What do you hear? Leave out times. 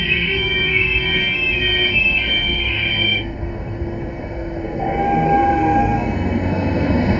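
Level-crossing warning alarm sounding a rapid, stepping two-tone warble that sounds unwell, as though faulty.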